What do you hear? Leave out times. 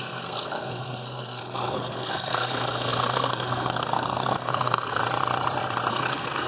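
Scroll saw running steadily, its reciprocating blade cutting fretwork in walnut.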